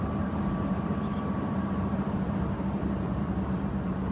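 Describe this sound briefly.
Car driving, heard from inside the cabin: a steady low engine hum with tyre and road noise.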